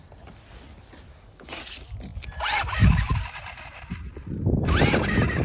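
Small electric RC buggy driving on wet pavement, its motor whining up and down in pitch in two bursts of throttle, about two and a half and four and a half seconds in, over light clicking and tyre noise.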